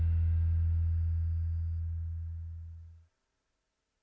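The last chord of an acoustic guitar ringing out, its low bass note holding longest while the higher strings fade, growing steadily quieter before it cuts off suddenly a little over three seconds in.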